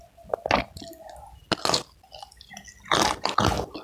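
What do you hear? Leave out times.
Close-miked eating: a person biting and chewing crunchy food, with many sharp crunches and wet chewing.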